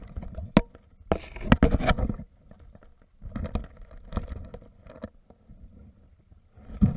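Clunks, scrapes and rattles of a landing net and fishing rod being handled in a small boat, coming in irregular bunches, over a low steady rumble.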